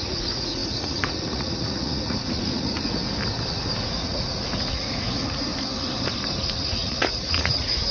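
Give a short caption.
A steady high chorus of insects trilling, with a dog panting as it walks on a leash and scattered light steps and clicks on the paved path.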